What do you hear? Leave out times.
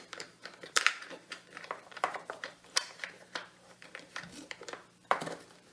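Hand pop-rivet gun being worked to set pop rivets through a guitar-case latch: irregular metallic clicks and clacks as the handles are squeezed, broken by several sharp snaps.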